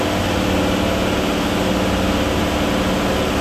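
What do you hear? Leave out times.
Steady, unbroken machinery drone of a central-mix concrete plant: the tilted mixer drum turning as it pours wet concrete into a ready-mix truck's turning drum, with the truck's diesel engine running to drive its drum.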